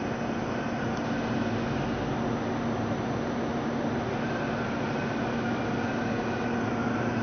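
Steady mechanical drone of a powered-up Okuma & Howa Millac 561VA CNC vertical machining center, with a steady hum that shifts lower near the end.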